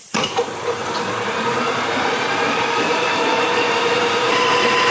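Boxford lathe running under power, its headstock gears and spindle at top speed (1680 RPM), a steady mechanical run with a gear whine. It gets a little louder about four and a half seconds in.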